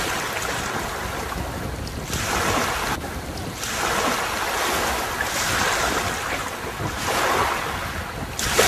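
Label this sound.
ocean waves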